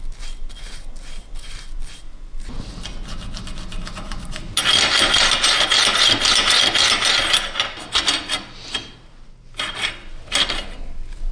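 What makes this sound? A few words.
rifle bolt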